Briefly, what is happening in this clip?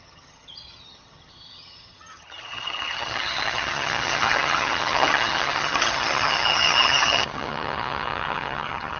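Outdoor ambience with wild birds chirping and giving short, rapid high trills over a steady hiss.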